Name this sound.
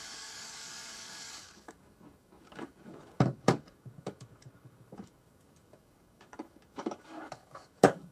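electric screwdriver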